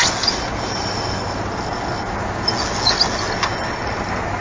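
Fishing reel being wound in against a hooked fish, a faint raspy ratcheting with a few small clicks, after a short knock at the very start.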